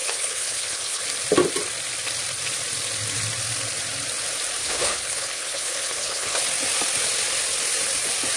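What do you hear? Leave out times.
Chopped onions sizzling in hot oil in an aluminium pressure cooker.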